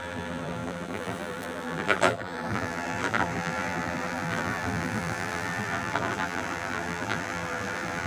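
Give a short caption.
Wheeled excavator's diesel engine running under working load while it digs sand. Its note swells and eases as the hydraulics work, and a few sharp knocks come from the machine.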